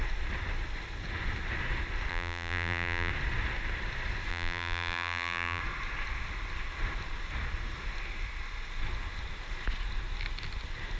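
Wind buffeting a bike-mounted camera's microphone while riding, over a steady hiss of bicycle tyres on tarmac. The hiss swells briefly about five seconds in, and there is a single sharp click about nine seconds in.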